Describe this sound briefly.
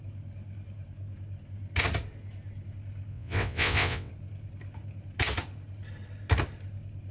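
1958 Adler Special manual typewriter being typed on.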